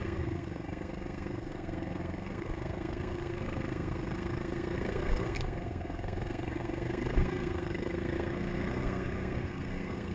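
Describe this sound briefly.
Suzuki DR200 dirt bike's single-cylinder four-stroke engine running steadily while riding a rough dirt trail.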